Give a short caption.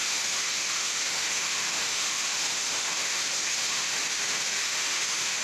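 A steady, even hiss with no breaks.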